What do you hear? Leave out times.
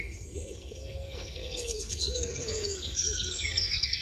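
Small birds chirping and trilling, faint, many short calls over a low steady rumble.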